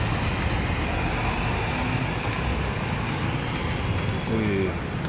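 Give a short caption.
Diesel engine of a Volvo B11R 450 coach running steadily as the bus drives off, a constant low engine sound.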